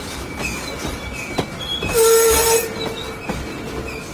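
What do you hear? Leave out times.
G-scale model freight cars rolling around a curve on garden-railway track, their wheels squealing steadily against the rail and clicking over the track.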